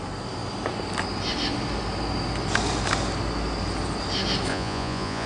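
Crickets singing on a warm night: a steady high trill, with two louder chirping bursts about a second in and near the end. A steady low fan hum runs underneath.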